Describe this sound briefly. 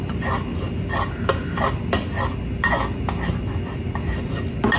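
Wooden spoon stirring tomato sauce and milk in a bowl.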